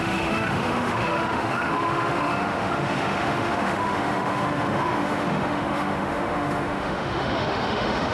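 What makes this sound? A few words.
siren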